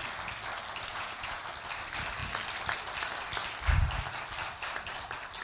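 Audience applauding: dense, steady clapping, with a single low thump about three and a half seconds in.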